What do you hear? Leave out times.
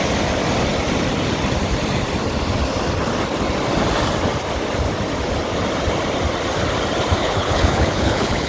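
Ocean surf breaking and washing against a rocky shoreline, a steady rushing wash that swells and eases with the waves, with some wind rumble on the microphone.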